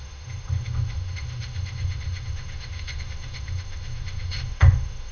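Small hand file scraping in quick, light strokes over the edge of a small metal washer held in the fingers, deburring it: an even run of ticks about five a second. A single sharp knock about four and a half seconds in is the loudest sound.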